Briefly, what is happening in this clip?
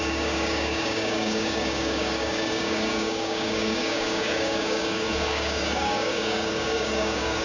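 A pot of potatoes boiling and a pan frying on the stove: a steady bubbling hiss with a constant hum beneath it.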